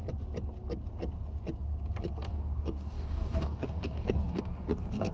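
Spinning reel being cranked fast to bring in a hooked jack crevalle, ticking about four times a second over a steady low rumble.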